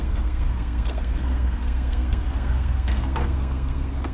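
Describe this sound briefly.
A small 4x4's engine running hard over rough off-road ground, heard from inside the cab.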